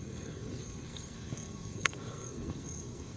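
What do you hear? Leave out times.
Steady high-pitched insect chirping over a low, even rush of shallow water, broken by a few sharp footstep clicks.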